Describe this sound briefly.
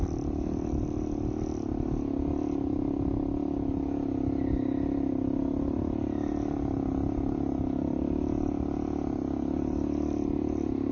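Supermoto dirt bike engine held at high, fairly steady revs while the bike is wheelied, heard close up with wind buffeting on the microphone.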